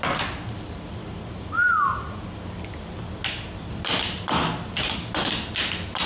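A paint roller being rolled back and forth in a plastic paint tray to load it: a string of sharp clacking strokes, two or three a second, from about three seconds in. Before that, a single short squeak that rises then falls in pitch.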